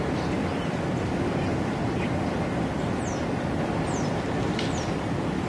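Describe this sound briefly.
Steady low rumble of outdoor background noise.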